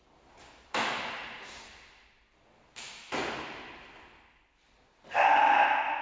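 Taekwondo uniform (dobok) snapping sharply with fast poomsae strikes: one snap about half a second in and two quick ones about halfway, each ringing on in the bare room. Near the end comes the loudest sound, a short shouted kihap that echoes and fades.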